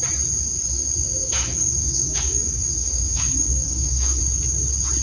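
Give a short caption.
Steady high-pitched drone of insects.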